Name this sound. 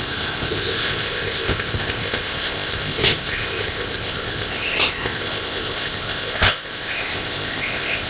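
water tap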